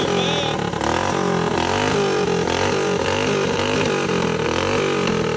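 Mini bike engine revved again and again, its pitch rising and falling about once a second.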